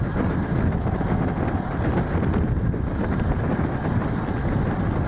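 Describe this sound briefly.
Steady running noise of a DR1A diesel multiple unit under way, heard from an open carriage window: wheels rumbling on the rails with the diesel engine underneath.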